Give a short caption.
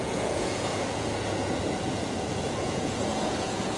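Steady low rumble of a motorcycle riding slowly: engine and road noise.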